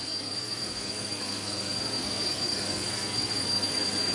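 Steady hiss with a thin, high steady tone above it: the background noise of a police helicopter's radio and intercom audio feed between transmissions.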